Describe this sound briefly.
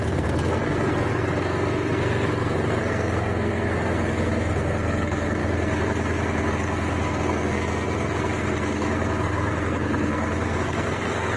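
Honda GX690 air-cooled V-twin four-stroke engine running steadily.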